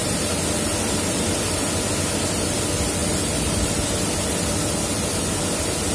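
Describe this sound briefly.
Single-arm, 360-degree automatic car wash machine running: a steady, even hiss with a faint low machine hum beneath it.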